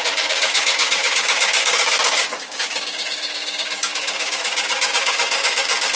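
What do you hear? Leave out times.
Switzer 16-inch 125 W scroll saw running at slow speed, its reciprocating blade cutting laminate with a rapid, even chatter over a steady motor hum.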